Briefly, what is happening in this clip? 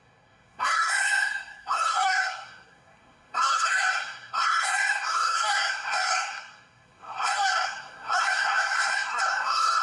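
Goose call blown by a contest caller.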